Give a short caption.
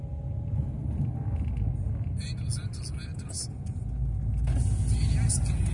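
Car on the move.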